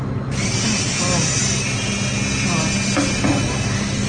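Electric automatic swing-door operator opening a shop door: a steady low motor hum sets in and a sharp click comes about three seconds in, with a weaker click just after. Street noise comes in as the door opens.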